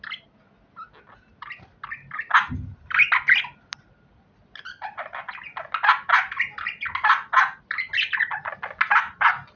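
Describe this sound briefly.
Several pet budgerigars chattering together.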